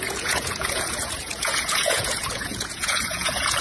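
Shallow water splashing as crowded fish thrash at the surface and a hand reaches among them, over a steady trickle of running water. There are several short sharp splashes at irregular intervals.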